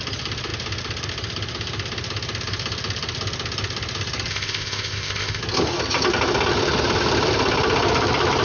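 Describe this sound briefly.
Force Sanman 5000 tractor's diesel engine straining under load, dug in while pulling a heavily loaded trolley of soil through soft dirt.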